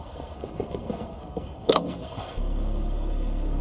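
A few light clicks and one sharp knock, then a semi truck's engine rumble cuts in abruptly about two-thirds of the way through and holds steady.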